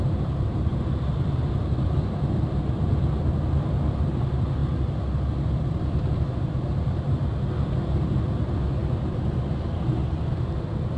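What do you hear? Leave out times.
Steady low rumble of a vehicle's engine and tyres heard from inside the cabin while cruising at highway speed.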